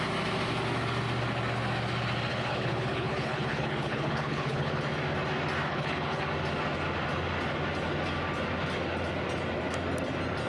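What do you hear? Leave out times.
Metra MP36PH-3S diesel locomotive passing with its engine running.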